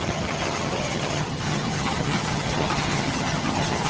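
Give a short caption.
A steady, even rushing noise, like rain or running water, with no clear pitch or rhythm.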